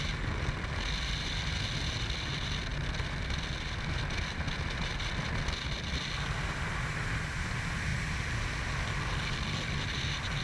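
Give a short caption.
Loud, steady rush of wind in skydiving freefall, buffeting the body-mounted camera's microphone.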